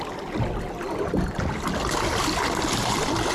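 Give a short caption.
A hooked salmon thrashing and splashing at the water's surface beside the boat.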